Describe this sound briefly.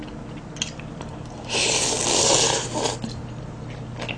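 Close-up eating sounds of cold naengmyeon: chopsticks clicking against the bowls, and four loud slurps of noodles and broth.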